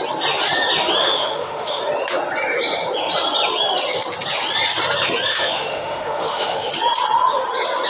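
Several species of birds singing and chirping together, faint, with many short curving chirps throughout and a lower, repeated call joining in during the last few seconds. A few sharp clicks stand out in between.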